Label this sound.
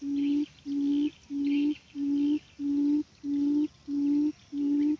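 quail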